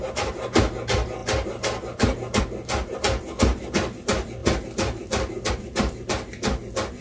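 Chef's knife chopping chives finely on a cutting board: a steady run of quick blade taps, about four to five a second.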